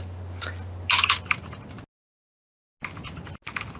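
Typing on a computer keyboard while entering a password: a handful of scattered keystrokes in the first second and a half, a pause, then a few more near the end.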